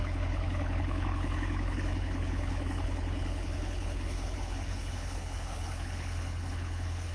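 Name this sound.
car exhaust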